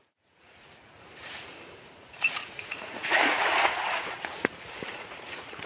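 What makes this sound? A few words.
cast net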